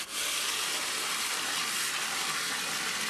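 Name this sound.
running water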